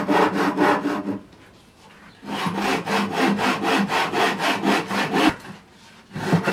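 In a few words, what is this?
hand saw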